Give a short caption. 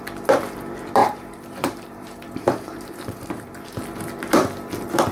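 A metal spoon stirring a thick, wet muesli-and-berry mixture in a metal baking tray.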